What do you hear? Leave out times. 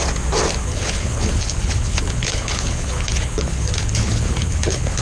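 Wicker rods being woven by hand: irregular light crackles, creaks and clicks as the rods are worked through the stakes, over a low steady hum.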